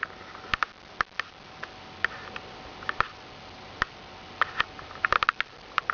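Irregular light clicks and taps, some single and some in quick clusters, over a faint steady hum.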